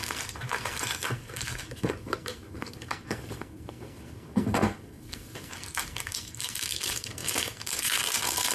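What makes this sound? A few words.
card pack wrapper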